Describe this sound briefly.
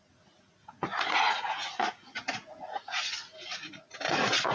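Pages of a picture book being handled and turned.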